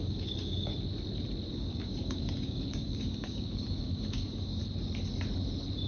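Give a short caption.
Steady chorus of insects, a continuous high trill.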